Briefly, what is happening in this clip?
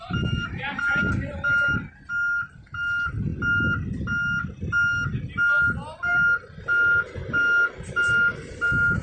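Backhoe loader's reverse alarm beeping steadily at an even rate as the machine backs up, over loud, uneven low rumbling surges from its diesel engine working under load.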